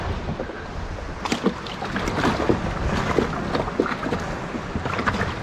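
Knocks, scrapes and squeaks from a plastic cooler being handled as fish are put into it, over steady surf and wind noise.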